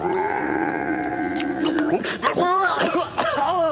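A voice holding one long, steady note for nearly two seconds, then a run of wordless vocal sounds that wobble up and down in pitch.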